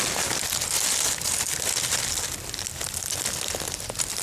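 Dry leaf litter and twigs rustling and crackling irregularly as a hand pushes through forest-floor undergrowth.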